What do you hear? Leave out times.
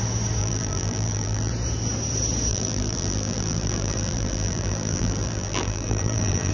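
Steady airport apron noise from parked jet aircraft and ground equipment.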